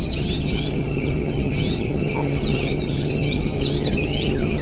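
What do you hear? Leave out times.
Small birds chirping, many short quick calls scattered throughout, over a steady outdoor background hiss.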